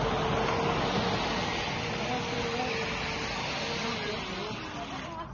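Steady engine noise with a running hum, slowly fading away; the hum drops in pitch about four and a half seconds in before the sound cuts off.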